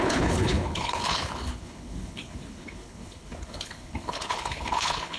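Front-loading washing machine on a delicates cycle: wet clothes tumbling in the drum with a clattering, clicking noise, which stops about one and a half seconds in as the drum comes to rest. After that there are only faint scattered clicks and one short swish near the end.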